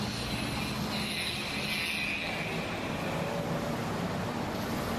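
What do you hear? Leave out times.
Road traffic: car engines running with horns honking.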